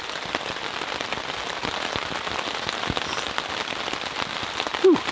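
Rain pattering steadily, with many scattered drop ticks. About four and a half seconds in there is a brief voiced sound from a person, the loudest moment.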